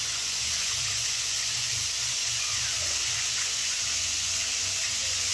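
Fish slabs and small fish pieces sizzling steadily in hot oil in a frying pan as more pieces are dropped in.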